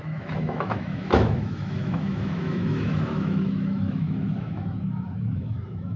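A motor vehicle's engine running close by, a low hum that swells and then fades over a few seconds, with one sharp knock a little over a second in.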